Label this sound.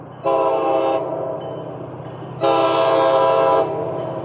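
train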